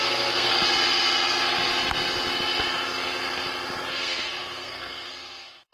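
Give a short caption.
Paramotor engine and propeller droning overhead, a steady buzz of several tones that slowly fades as it moves away.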